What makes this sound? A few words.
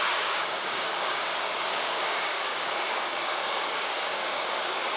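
jet engine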